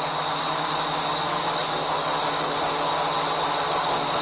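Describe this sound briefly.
Walkera Voyager 3 quadcopter's brushless motors and propellers whining steadily, heard through its onboard camera.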